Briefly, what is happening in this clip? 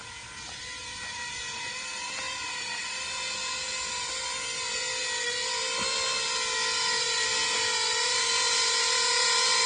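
Coaxial copter's electric motors and contra-rotating propellers whining at a steady pitch, growing steadily louder.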